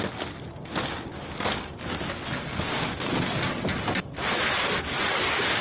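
Clear plastic wrapping crinkling and rustling as it is pulled off a boxed metal fire pit frame, in uneven bursts that are loudest in the last two seconds.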